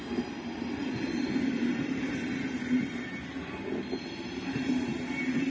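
Passenger coaches of a train rolling past on the track, a steady rumble of wheels on rails with faint wheel squeal now and then.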